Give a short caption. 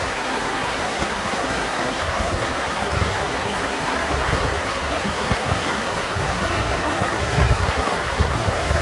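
Steady rush of a shallow mountain creek running over rocks and riffles.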